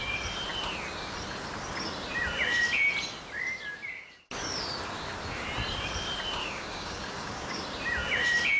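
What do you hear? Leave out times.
Birdsong: several birds chirping, with arching whistled phrases, over a soft hiss.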